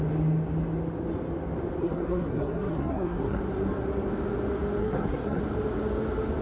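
81-717.5A/714.5A metro train heard from inside the passenger car while moving: a steady rumble of wheels and running gear with low motor whines that drift slowly in pitch.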